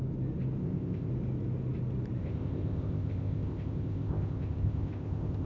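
Propeller plane's engine drone heard from inside the cabin during landing: a loud, steady low hum with rushing noise, dropping a little in pitch about two-thirds of the way in as the plane touches down and slows.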